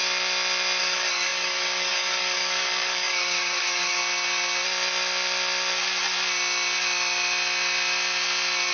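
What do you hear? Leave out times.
Kubota compact tractor's diesel engine running steadily at a constant speed.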